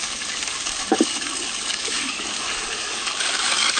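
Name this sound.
running water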